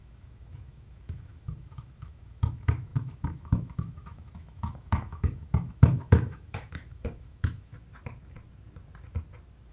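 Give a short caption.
Hands pressing and rubbing clear grip tape down onto a skateboard deck.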